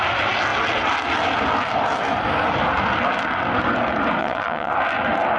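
MiG-29's twin Klimov RD-33 turbofan engines at high power as the fighter lifts off and climbs steeply away: a loud, steady jet noise.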